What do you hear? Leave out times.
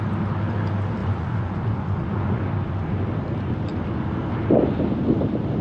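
Steady rumbling wind and rolling noise of travel along a paved bike path.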